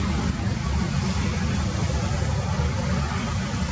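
Boeing 737 MAX 8's CFM LEAP-1B turbofan engines running at low taxi power: a steady low rumble with a hiss above it.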